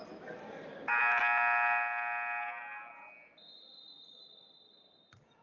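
Gym scoreboard horn sounding once, a loud buzz that starts suddenly about a second in and fades out over the next two seconds. Before it there is a murmur of voices in the hall, and after it a faint high steady tone.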